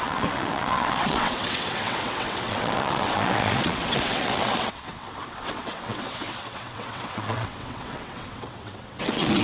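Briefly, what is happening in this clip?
Short, cut-together work sounds: brief bursts of a cordless drill whirring.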